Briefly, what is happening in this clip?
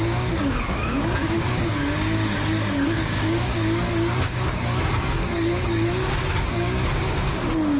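Heard from inside the cockpit: a Nissan S14 drift car with a 2JZ straight-six revving up and down constantly through a drift run, with tyre squeal. In the later part the revs dip and climb in quick, short stabs.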